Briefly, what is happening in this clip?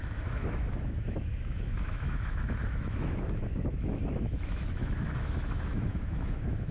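Wind buffeting the microphone and tyre rumble from a mountain bike descending a dirt trail.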